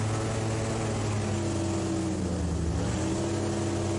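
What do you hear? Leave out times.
Airboat engine and propeller running loud and steady under way.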